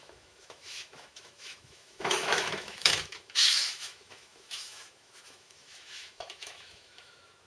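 Handling noises of someone settling in to work on a workshop floor: rustling and scraping with a few sharp knocks, loudest in a cluster about one and a half to three and a half seconds in, then scattered small clicks.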